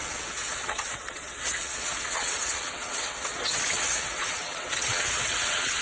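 Food sizzling in a frying pan while a spatula stirs it, a steady hiss broken by a few sharp clicks and scrapes of the spatula against the pan.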